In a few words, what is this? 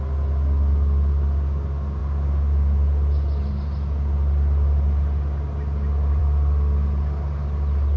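bird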